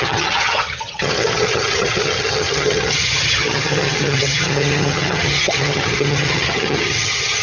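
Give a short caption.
Water running and splashing in a plastic washbasin as a plush toy is hand-washed.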